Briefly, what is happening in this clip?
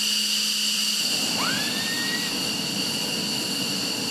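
Jet engines running: a steady high turbine whine over a rumble.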